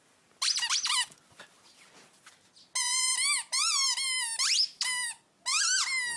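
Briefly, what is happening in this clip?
Dog's squeaky toy squeaking again and again as a Jack Russell pup bites and chews it.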